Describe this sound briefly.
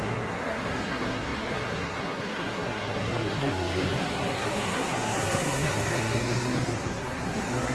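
City street traffic.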